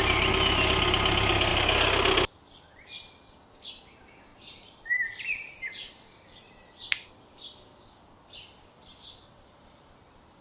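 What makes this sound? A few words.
toy tractor motor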